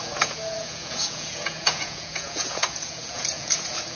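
Scattered light clicks and taps from the antenna mast and its tripod stand being handled while the mast is raised, over a steady low hum.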